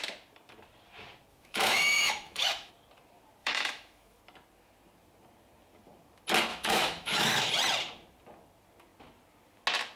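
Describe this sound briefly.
Cordless drill-driver undoing the bolts on the gearbox end housing of a Carbon 12K winch.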